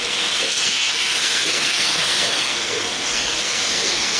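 A steady hiss of rushing noise, like spraying steam or air, that grows louder about a second in and eases off near the end.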